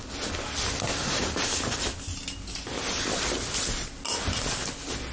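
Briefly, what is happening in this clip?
Rummaging through a handbag.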